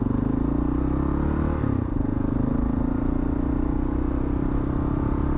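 Kawasaki KLR650's single-cylinder engine pulling away, its pitch rising, then dropping with an upshift about one and a half seconds in and running steady; there is a brief dip near the end.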